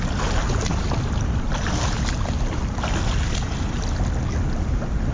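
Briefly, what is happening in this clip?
A swimmer doing slow catch-up front crawl: hands slapping into the water, arms splashing and feet kicking at the surface in an irregular patter, over a steady low rumble of water and wind on the microphone.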